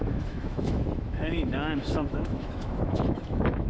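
Strong wind buffeting the microphone, with a sand scoop digging into wet sand in short scrapes and knocks. A brief wavering, pitched sound rises and falls about one and a half seconds in.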